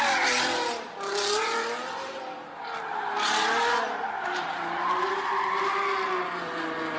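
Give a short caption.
Ferrari FF's V12 idling.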